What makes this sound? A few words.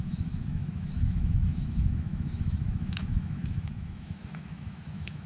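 birds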